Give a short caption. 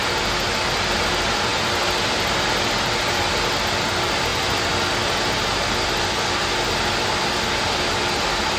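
A miniature flame-heated Stirling engine running at a steady speed, spinning its small propeller: an unchanging mechanical hum with an even hiss over it.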